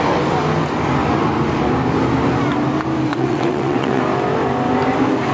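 BriscaF1 stock cars' V8 engines running loudly on the track, several at once, their pitch rising and falling as the cars go round.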